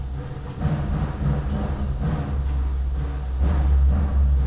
Istanbul, Tarlabasi. - Ramadan wake-up drum-call to eat at 3.35h in the morning